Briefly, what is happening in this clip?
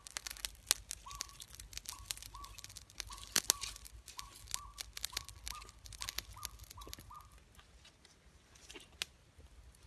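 Wood fire crackling and popping.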